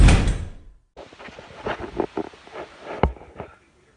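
A heavy thump right at the start that dies away within about a second, then a run of light knocks and clatter with one sharper knock about three seconds in.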